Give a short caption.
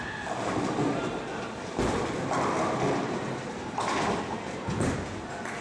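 Bowling alley din.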